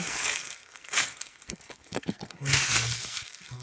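Bubble wrap and plastic packaging rustling and crinkling as hands rummage through a packed parcel, followed by scattered small clicks and crackles.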